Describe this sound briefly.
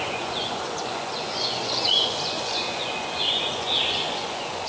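Songbirds chirping and trilling in spring woods, faint, many short calls overlapping and coming and going. A faint steady hum sits underneath.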